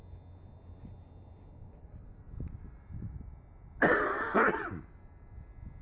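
A person coughs twice, close to the microphone, about four seconds in, over a faint low steady background hum.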